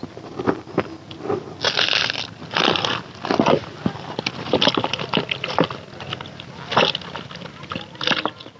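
Dry banana-stem sheaths crackling and crunching as they are pulled apart and handled, in irregular scattered bursts.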